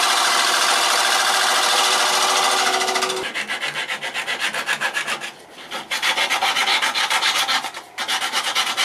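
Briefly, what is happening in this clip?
Wood lathe spinning a spalted ash bowl while a bowl gouge cuts the inside, a steady hiss over the machine's hum.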